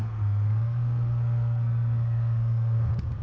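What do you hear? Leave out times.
Turbocharged Fiat Cinquecento's exhaust running while the car drives, a steady low drone.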